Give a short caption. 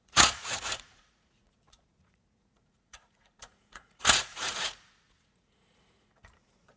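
Cordless drill-driver backing screws out of a plastic grille frame bar.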